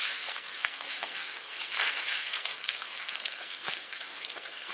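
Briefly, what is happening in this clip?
Small sea waves lapping and splashing against rocks at the water's edge, faint, with irregular little splashes over a steady hiss.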